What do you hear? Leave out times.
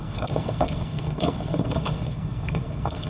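Small irregular metal clicks and ticks as a screwdriver works the screws of a hard drive's disk clamp ring at the centre of the platters, over a faint steady low hum.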